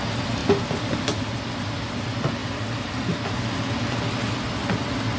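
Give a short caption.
Chicken pieces simmering in a garlic butter sauce in a pan: a steady bubbling sizzle over a low steady hum, with a few light knocks.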